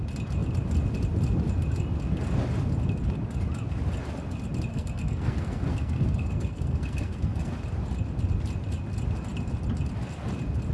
Lisbon, Belém district, at the shore of Tejo - four cables cycle
four cables dancing in the wind and hitting flag poles they are attached to. very strong wind.
Lisbon, Portugal, 27 September